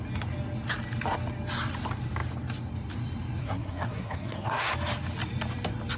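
Paper calendar pages being handled and turned by hand: light rustling and small ticks, with a louder rustle about five seconds in as a page is lifted. A steady low hum runs underneath.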